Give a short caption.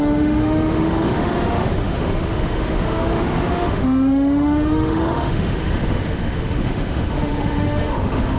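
Kawasaki ZX-10R's inline four-cylinder engine on its stock exhaust, pulling hard through the gears.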